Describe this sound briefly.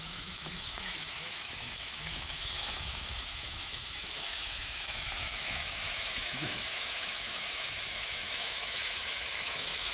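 Pork belly and sausages sizzling on a hot flat steel griddle plate, a steady hiss of frying fat, with a few light clicks of metal tongs against the plate.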